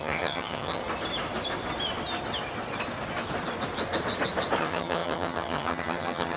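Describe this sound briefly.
Narrow-gauge steam train running, its chuffing and wheel clatter slowly growing louder as it approaches.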